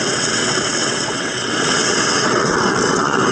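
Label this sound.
gas torch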